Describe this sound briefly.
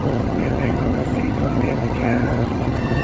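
Interior running sound of a Heathrow Express Class 332 electric train in the tunnel between Heathrow Central and Terminal 5: a steady rumble of wheels on rail with motor hum.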